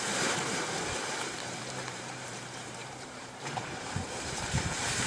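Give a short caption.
Asian elephant wading and splashing in a pond: water sloshing steadily.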